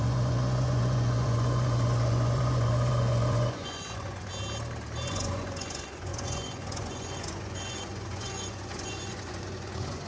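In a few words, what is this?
backhoe loader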